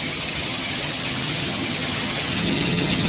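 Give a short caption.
Thunderstorm: low rolling thunder over a steady hiss.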